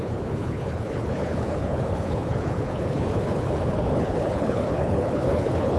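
Steady outdoor rushing ambience, slowly growing a little louder, with no distinct events.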